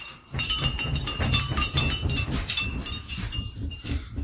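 Loose household objects and furniture rattling and clinking as the room shakes in an earthquake, in rapid irregular clicks over a low rumble, with a faint steady ringing. The rattling dips briefly just after the start, then picks up again.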